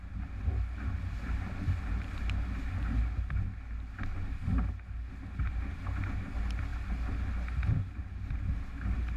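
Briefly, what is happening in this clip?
Strong wind buffeting the microphone of a camera fixed to a 29er skiff, in a loud gusting rumble. Water rushes and splashes along the hull as the boat sails fast through chop.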